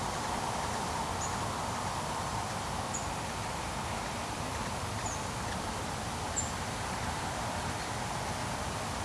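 Rural outdoor ambience: a steady low hum of light traffic in the distance, with a small bird giving short, high chirps every one to three seconds.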